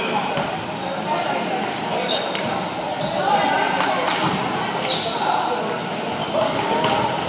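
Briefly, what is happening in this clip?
Indoor volleyball game in a large echoing gym.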